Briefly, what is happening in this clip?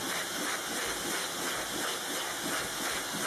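Vacuum cleaner running.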